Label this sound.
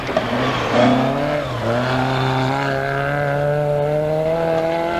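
rally car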